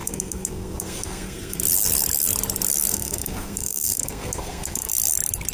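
Spinning reel ratcheting and clicking in bursts while a hooked bass fights on the line.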